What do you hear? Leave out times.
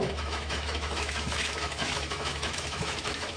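Steam blowing from an exhaust pipe while a steam engine runs with a steady low hum and rapid even beat.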